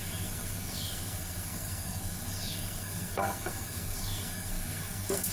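Steady low kitchen hum while oil warms in a pan on the gas stove, with a short high falling chirp repeating about every one and a half to two seconds and two soft knocks, about three and a half and five and a half seconds in.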